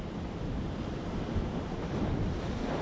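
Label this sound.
ocean waves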